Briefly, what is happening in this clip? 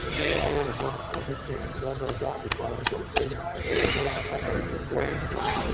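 Soft rustling and sharp little clicks of baseball cards being flipped through by hand, a few snaps standing out now and then, under faint, indistinct background speech.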